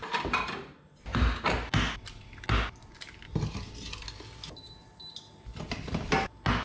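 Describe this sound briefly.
Kitchen handling sounds: a long, irregular string of knocks, clatter and thunks as jars, a door and utensils are moved about.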